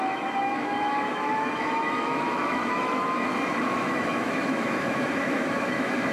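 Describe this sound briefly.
Geared headstock of a Tuda Jumbo 1250/4000 engine lathe with its 30 HP motor, running its spindle and large chuck at top speed, 590 RPM.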